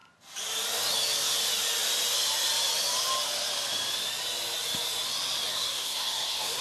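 Parrot AR.Drone quadcopter starting up: after a brief faint chirp, its four electric motors and propellers spin up suddenly as it lifts off, then run with a steady high-pitched whir while it hovers.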